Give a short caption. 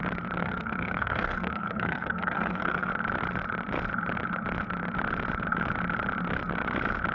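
Steady rushing noise of an e-bike on the move, with a constant high hum and a fainter low hum running under it.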